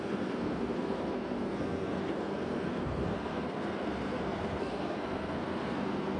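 Steady, even rumble of the Sakura Express diesel railcars running as they pull slowly away, mixed with wind on the microphone.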